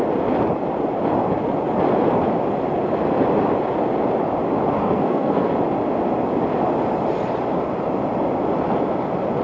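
Steady wind noise rushing over the microphone of a motorcycle moving at road speed, with the bike's engine and road noise underneath.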